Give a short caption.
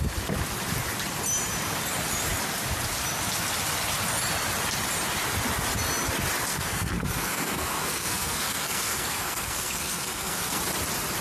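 Heavy rain pouring down steadily.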